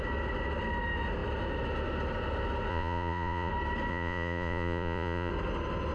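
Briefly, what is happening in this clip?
Race car engine running at sustained high revs under a dense rush of noise. Its pitch holds nearly level, easing off slightly a couple of times before climbing back.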